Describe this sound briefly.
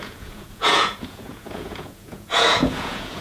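A man's heavy breathing: four breathy gasps.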